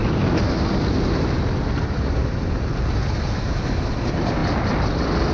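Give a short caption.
Go-kart engine heard from the driver's seat at racing speed, over heavy wind buffeting on the microphone.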